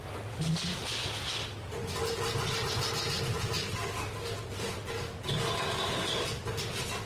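Old, stiff, worn-down paint brush scrubbing soot off the glass of a cast-iron stove door, in repeated short scratchy strokes.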